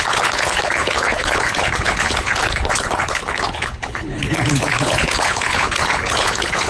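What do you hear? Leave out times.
Crowd applauding.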